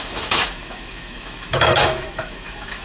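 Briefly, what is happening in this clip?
Kitchen utensils and a frying pan clattering: a run of sharp clinks and taps.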